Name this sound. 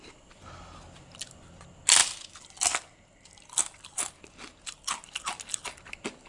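eating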